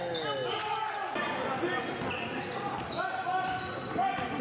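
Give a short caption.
Live sound of a basketball game in a large gym: the ball bouncing on the hardwood court, with players' voices and shouts. The hall makes it all echo.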